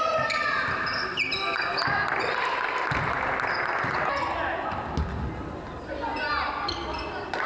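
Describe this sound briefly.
Basketballs bouncing on a sports-hall court, with players' voices echoing in the large hall.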